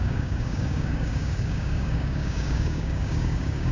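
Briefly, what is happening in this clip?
Suzuki GSX-R1000 inline-four engine running at low revs, a steady low drone, as the bike creeps through stopped traffic alongside other motorcycles and a truck; the engine is running hot, at about 82–86 degrees.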